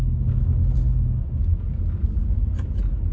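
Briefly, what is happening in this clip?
Car cabin road noise while driving slowly on a wet residential street: a low rumble of tyres and engine.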